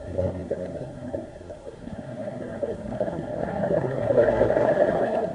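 Underwater ambience heard through a camera housing, with a rushing swell of scuba exhaust bubbles from a regulator that builds over the second half and fades near the end.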